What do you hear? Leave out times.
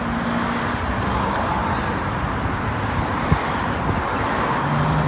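Steady outdoor background noise with a low hum like distant vehicles.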